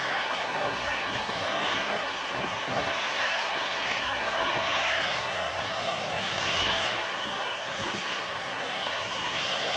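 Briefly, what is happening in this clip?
Boeing 737-900's CFM56 turbofan engines running as the jet taxis past, with a steady high whine over the jet noise.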